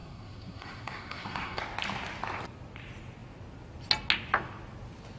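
A snooker shot: three sharp clicks in quick succession, the cue tip striking the cue ball and then the phenolic resin balls knocking together. Before the clicks there is a couple of seconds of soft, indistinct noise.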